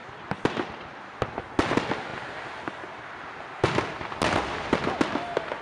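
Aerial fireworks shells bursting: a run of sharp bangs, a few in the first two seconds, then coming thicker and louder from about four seconds in.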